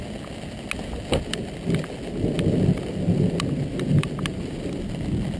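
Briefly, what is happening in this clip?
Rain falling steadily in a thunderstorm.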